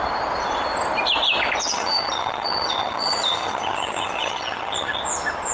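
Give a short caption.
Several songbirds singing.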